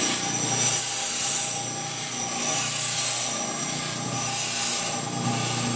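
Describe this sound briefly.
An electric grinding tool's motor running steadily.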